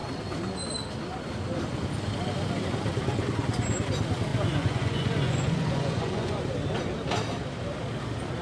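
Crowd of protesters, many voices talking and shouting at once in a dense, continuous din, with a sharp knock about seven seconds in.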